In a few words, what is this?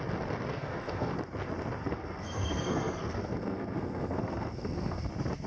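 boat engine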